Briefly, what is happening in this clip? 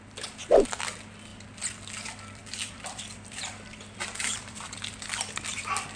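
Thin plastic bag crinkling and rustling in the hands as it is wrapped tightly over the open end of a PVC pipe to seal it.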